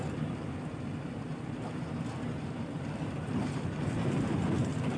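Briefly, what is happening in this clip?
Bus engine and road noise heard from inside the front of the cabin while the bus drives.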